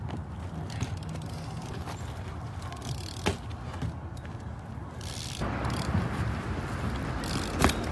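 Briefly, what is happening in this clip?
BMX bike rolling on an asphalt driveway, its tyres on the rough pavement with scattered clicks and knocks.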